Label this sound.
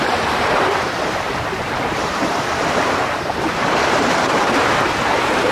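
water splashing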